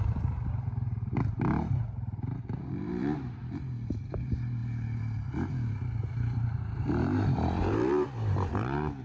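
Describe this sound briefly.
Husaberg FE 450 four-stroke single-cylinder dirt bike being ridden hard, the engine revving up and dropping back again and again with the throttle.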